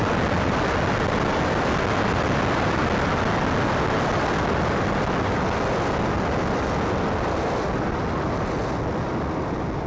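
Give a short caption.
Steady rushing hiss on the audio of a small RC plane's FPV video link.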